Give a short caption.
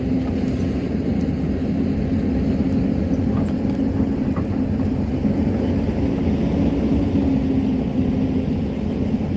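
Hyundai crawler excavator's diesel engine running steadily under digging load, a strong steady hum that wavers slightly in pitch, with a few faint clicks of soil and stones as the bucket works the hillside.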